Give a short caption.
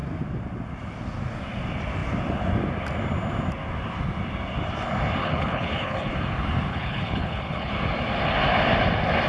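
Airbus A319 airliner's twin jet engines on final approach at landing power.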